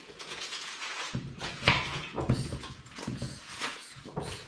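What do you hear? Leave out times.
Kitchen knife slicing a red onion on a wooden cutting board: a series of short, irregular taps and crunches as the blade goes through and meets the board.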